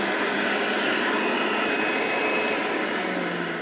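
Breville Juice Fountain centrifugal juicer running steadily with a motor hum and a whirring spin. The hum drops a little in pitch about three seconds in, and the sound eases slightly.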